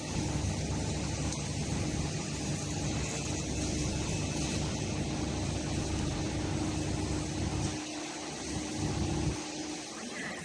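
Steady low mechanical rumble and hum with a hiss above it. The deepest part drops away about eight seconds in.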